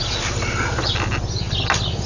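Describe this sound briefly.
A few scattered light clinks and scrapes of steel as a thin rebar rod and a tape measure are handled at a hand-operated rebar bender, over a faint low hum.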